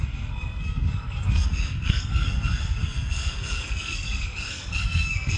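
A flock of Alexandrine parakeets calling with many rapid, harsh screeches that grow busier about two seconds in, over a steady low rumble.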